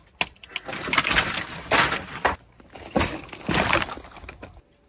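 Dry reed-cane fence panels being pulled down: a dense crackling and rustling of the canes, with several louder crunches over about four seconds that stop just before the end.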